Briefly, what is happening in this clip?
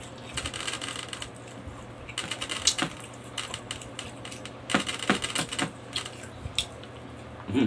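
Close-up eating sounds: a person chewing rice and pork and smacking the lips, making irregular short wet clicks with a few longer chewing stretches. A low steady hum runs underneath.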